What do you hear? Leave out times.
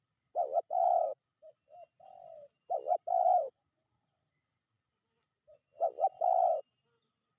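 Spotted dove cooing.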